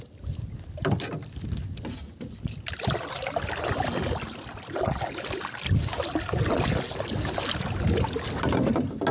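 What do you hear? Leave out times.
Scattered knocks, clicks and rustles of hands working on a small wooden fishing boat as hooks are baited with small fish and line is tied to styrofoam floats.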